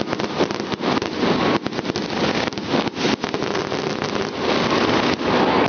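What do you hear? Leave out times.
Fireworks going off without a break: fountains of sparks and small bursts give a dense, continuous crackling made of many rapid, irregular cracks and bangs.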